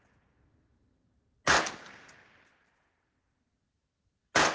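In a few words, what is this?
rifle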